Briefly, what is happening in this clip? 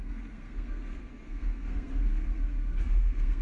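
Toyota Land Cruiser driving over desert sand dunes: a continuous low rumble of engine and tyres that rises and falls in level as it drives on.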